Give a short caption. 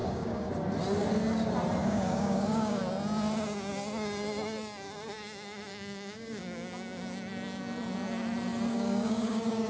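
Motocross bike engines running at speed on the race course, the pitch rising and falling with the throttle over a steady lower engine drone.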